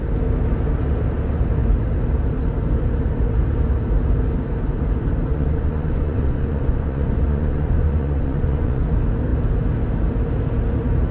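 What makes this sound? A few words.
car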